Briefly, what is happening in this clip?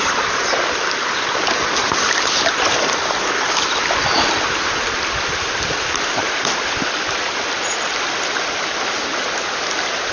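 River current running past in a steady rush of water, with a few faint, short clicks scattered through it.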